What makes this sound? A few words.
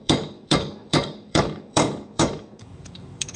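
rifle bolt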